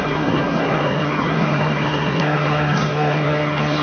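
Airbus Helicopters EC-145 twin-turbine helicopter hovering low, its turbines and rotors running steadily with a constant tone over the noise of the blades.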